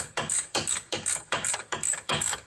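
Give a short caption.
Ratchet wrench clicking in quick repeated strokes as a 13 mm bolt is backed out of a fiberglass spring guard.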